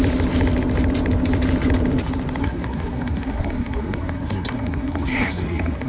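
Vehicle engine idling, heard inside the cab as a steady low hum with a constant drone, with a few faint clicks over it.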